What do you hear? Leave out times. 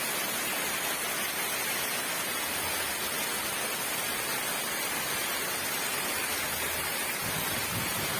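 Heavy downpour: a loud, steady hiss of rain on a paved courtyard and roofs, with runoff pouring off the eaves.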